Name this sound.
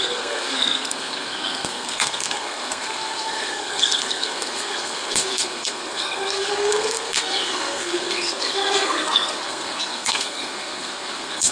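birds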